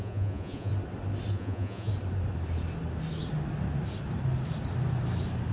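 Young Carolina wrens giving short, high call notes about twice a second, over a steady high-pitched insect drone and a low hum.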